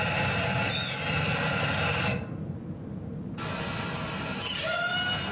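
Two recorded Bigg's killer whale pulsed calls of different call types, played one after the other over a lecture-hall loudspeaker, each over a steady background hiss. The first holds a short wavering tone; the second starts about three and a half seconds in and grows louder with a stack of bending tones.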